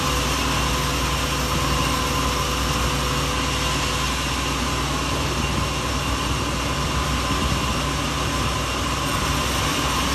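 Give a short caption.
Sawmill machinery running steadily: a continuous mechanical drone with a faint steady whine over it.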